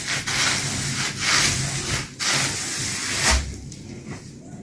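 Bubble-wrapped fishing rod being drawn out of its packing tube: the plastic wrap rubs and rustles in a run of swishes, then a low bump about three and a half seconds in, after which it goes quieter.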